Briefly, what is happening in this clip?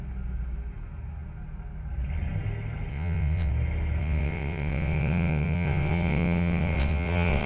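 2005 Ford F-150 FX4's 5.4-litre V8 exhaust through a Magnaflow muffler, heard right at the tailpipe while driving.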